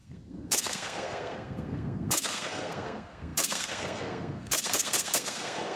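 Gunshots, seven in all: three single shots a second or more apart, then a quick string of four. Each shot is followed by a long fading echo.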